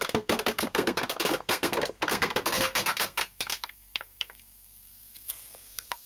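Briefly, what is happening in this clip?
A crushed plastic drinks bottle crackling and popping loudly as a refrigerator compressor pumps air back into it, with the compressor's low hum underneath.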